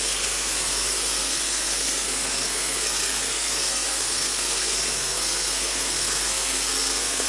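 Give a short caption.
Bush ambience.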